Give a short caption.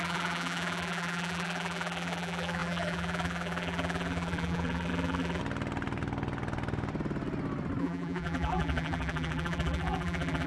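Single-cylinder diesel engine of a two-wheel walking tractor running steadily under load as it hauls a trailer of rice sacks through mud.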